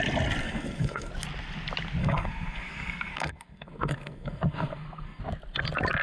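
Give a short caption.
Muffled water sound picked up by a camera held underwater while snorkelling: a steady gurgling wash with bubbles, broken by scattered clicks and knocks.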